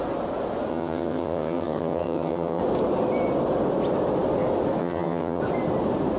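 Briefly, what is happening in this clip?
Distant jet airliner noise.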